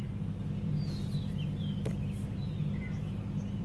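Outdoor ambience: a steady low hum with a few faint, short bird chirps, and a single sharp click about two seconds in.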